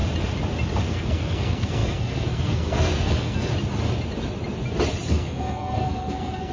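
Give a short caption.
Passenger train running, heard from an open coach doorway: a steady rumble with the wheels clattering over the rail joints.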